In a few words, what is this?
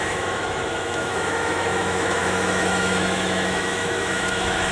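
combine harvester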